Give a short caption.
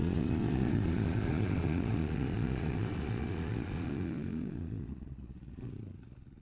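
Dual-sport motorcycle engines running close by with a steady low note.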